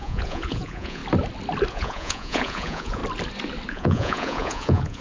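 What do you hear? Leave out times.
Kayak paddle strokes.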